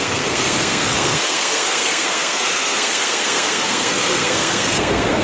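Steady rushing of flowing stream water. The deep part of the sound drops away about a second in and returns about four and a half seconds in.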